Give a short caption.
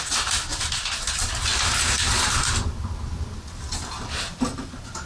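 Scraping and rustling from hand work at a wood-fired cookstove.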